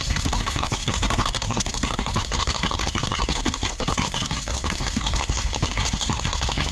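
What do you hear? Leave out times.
Small DC motor of a miniature homemade cement mixer running steadily, turning the drum full of wet slurry, with a fast buzzing rattle.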